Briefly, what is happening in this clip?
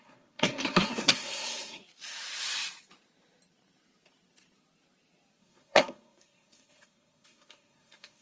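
Dry rice poured from its cardboard box into a glass bowl.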